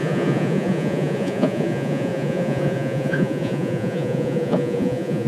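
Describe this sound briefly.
Nankai 7100 series electric train running, heard from inside the car by the door, as it slows into a station. A whine falls steadily in pitch over the rumble, with scattered short clicks and squeaks from the car.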